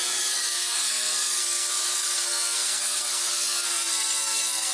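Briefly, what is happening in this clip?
Electric power saw cutting an asbestos-cement slate sheet: a loud, gritty cutting noise with the motor's pitch wavering under load.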